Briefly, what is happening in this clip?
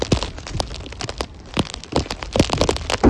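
Wind on the microphone.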